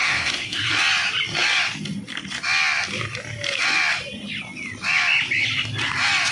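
Crows cawing over and over, a short arched caw roughly every half second to second.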